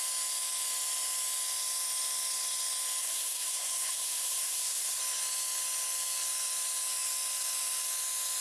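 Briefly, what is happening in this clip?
Electric pressure washer motor running with a steady hum.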